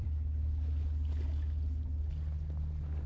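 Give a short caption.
Steady low engine drone.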